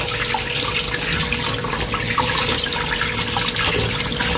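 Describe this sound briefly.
Hands scrubbing raw sardines with coarse salt in a pan, an irregular wet rubbing and squishing.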